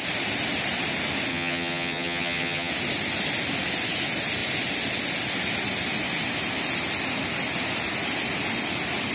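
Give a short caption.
Broad waterfall in heavy flow, many white-water strands pouring over a rock ledge into a churning pool: a loud, steady rush of falling water.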